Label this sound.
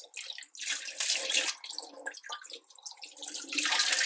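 sink water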